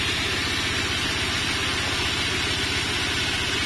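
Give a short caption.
Band sawmill running steadily, its blade ripping sengon timber into battens.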